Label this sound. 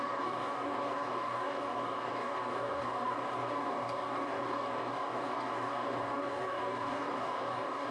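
metal lathe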